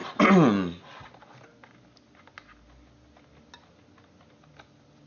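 Light scattered clicks and taps of hands feeling and wiggling the metal brackets and boards inside an opened 27-inch iMac, checking for parts still held by screws.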